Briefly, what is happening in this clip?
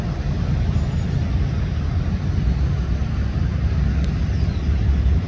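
A motor vehicle's engine rumbling steadily nearby, a low continuous drone with road-traffic noise mixed in.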